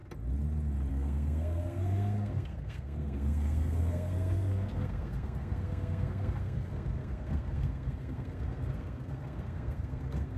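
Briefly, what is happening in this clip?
Jaguar E-Type engine heard from inside the car, accelerating through the gears.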